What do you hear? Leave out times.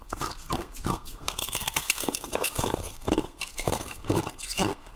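Thin clear ice being bitten and chewed close to the microphone.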